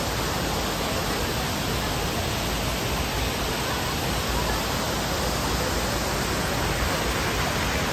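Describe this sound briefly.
Steady rush of water from a river's waterfall and rapids.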